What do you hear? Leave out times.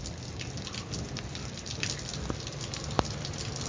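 Steady rain falling on a concrete patio and gravel: an even hiss with many single drops ticking, over a low steady hum.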